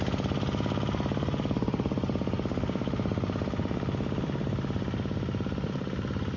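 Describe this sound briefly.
Single-cylinder diesel engine of a Cambodian two-wheel walking tractor (koyun) running steadily under load as it pulls a trailer along a rutted dirt track, with a fast knocking beat and an occasional clatter from the rig.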